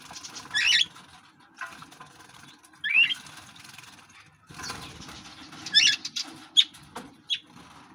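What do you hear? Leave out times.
Small aviary birds bathing in shallow water dishes: fluttering wings and splashing, broken by several short, sharp high calls.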